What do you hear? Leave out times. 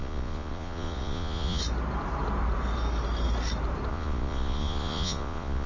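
Mora Classic knife blade drawn lightly along a Lidl diamond sharpening rod.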